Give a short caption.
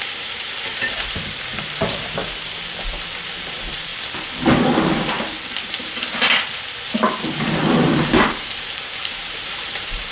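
Pork and cabbage filling sizzling in a cast iron skillet while a metal spoon stirs it, with clinks and scrapes of the spoon against the iron.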